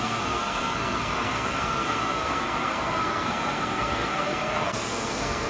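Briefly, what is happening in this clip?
Underground subway station noise: a steady rumble and hum from a train at the platform, with a faint steady whine.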